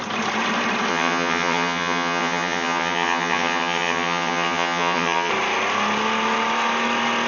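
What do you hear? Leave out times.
1992 Johnson 60 hp two-stroke outboard running under throttle as the boat picks up speed.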